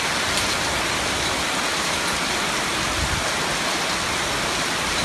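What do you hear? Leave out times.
Heavy rain falling steadily in a thunderstorm, a dense even hiss.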